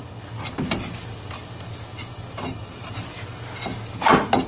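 Brake rotor being handled and seated on a truck's wheel hub: light clicks and rubbing, then a sharp metal clank about four seconds in, followed at once by a smaller knock.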